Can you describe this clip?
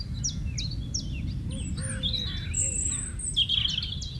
Soundscapes > Urban
A recording on a canal.
birds, train, Field, ambience, traffic, residential, recording